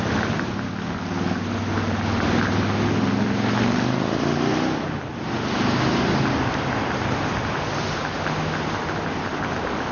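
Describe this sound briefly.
City street traffic.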